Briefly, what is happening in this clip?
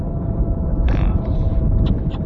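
Wind rumbling on a bicycle's handlebar-mounted camera microphone as the bike rides across beach sand.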